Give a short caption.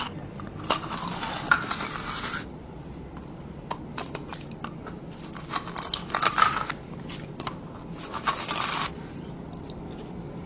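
Close-miked biting and chewing of sugar-crusted, gem-shaped crystal candy.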